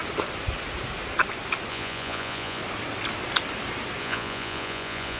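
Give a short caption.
Steady outdoor hiss with scattered short, sharp clicks and ticks.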